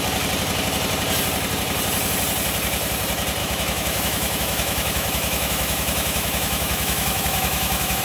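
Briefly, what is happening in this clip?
Large vertical band saw running steadily as it rips a long teak log into planks: a continuous mechanical drone with the blade cutting through the wood.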